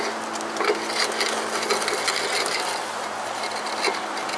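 A handful of light metal clicks and taps, spread unevenly over a few seconds, as the steel tine set of an Earthworks 12.5 amp electric tiller is handled and slid back onto its gearbox shaft. A steady low hum runs underneath.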